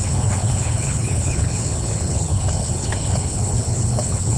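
Steady, high-pitched chorus of crickets and other insects, with a faint low hum beneath it.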